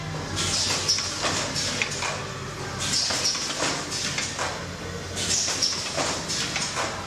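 Soltech cheesecake production line running: air hissing in bursts about every two and a half seconds, with clicks and knocks from the pneumatic depositing and indexing gear, over a steady low machine hum.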